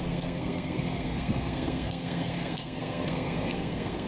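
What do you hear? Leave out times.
Street traffic: a motor vehicle engine runs with a steady low hum over a background of street noise.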